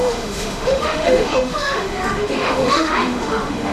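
Indistinct chatter of shoppers' voices, with children's higher voices among them, in a large indoor hall.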